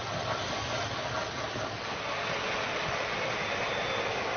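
O gauge CSX Dash 8 model diesel locomotive's onboard sound system playing a steady diesel engine rumble while model freight cars roll along the track. The sound grows a little louder about halfway through.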